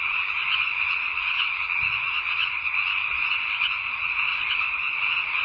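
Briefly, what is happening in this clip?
A dense, steady chorus of frogs calling, with no let-up.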